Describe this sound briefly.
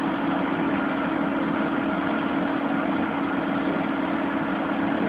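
A faint, steady machine hum over an even hiss, unchanging throughout.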